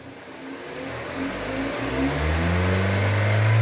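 Kia Sportage's four-cylinder engine revved up from idle, its pitch and loudness climbing steadily to a peak near the end. The engine runs smoothly now that a new ignition coil has cured the misfire on cylinder 4.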